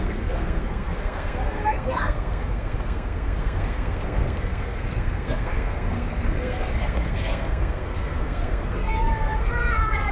People's Square park, Shanghai - walk in the park
Walking through the Recreation Area, Binaural recording, Zoom H6+ Soundman OKM II
Shanghai, China, 23 November 2013